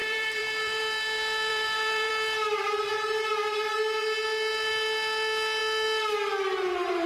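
Amur Khabarovsk's arena goal horn, a siren: it has wound up to one steady pitch, holds it for several seconds with a brief wobble about two seconds in, then starts winding down about a second before the end.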